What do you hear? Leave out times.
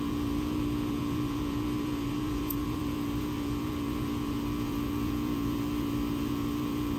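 Steady low electrical hum at an even level, with a few faint ticks.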